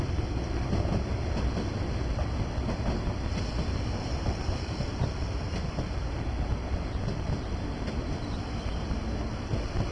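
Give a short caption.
MTR East Rail Line electric multiple-unit train running past, with steady wheel and track noise.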